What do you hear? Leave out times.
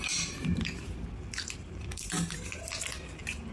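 A steel spoon clinking and scraping against stainless-steel plates.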